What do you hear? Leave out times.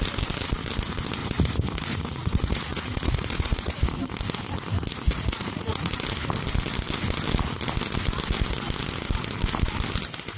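Ground fountain fireworks spraying sparks.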